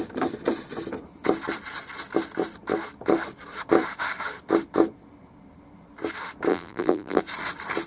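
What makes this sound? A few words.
paintbrush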